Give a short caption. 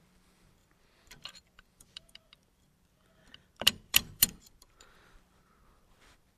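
Sharp metal-on-metal clicks and taps from a steel split pin being worked into the lift rod pin of a tractor's pickup hitch and its legs bent over. The clicks come singly.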